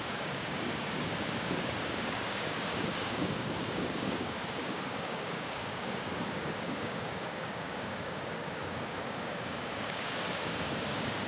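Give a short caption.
Rough sea surf breaking and washing up a sandy beach, a steady rushing wash, with wind blowing across the microphone.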